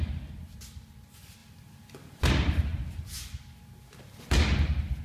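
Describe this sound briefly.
Bare-foot toe-tip kicks (tsumasaki-geri) striking a padded wall target.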